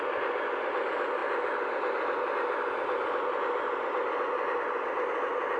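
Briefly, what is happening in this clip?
Sampled diesel engine sound from an MTH O-gauge Alco RS-11 model locomotive's Proto-Sound 3 speaker, running steadily while the model moves slowly along three-rail track.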